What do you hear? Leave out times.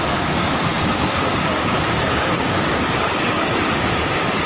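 Stream water rushing and churning between boulders: a steady, even rushing noise.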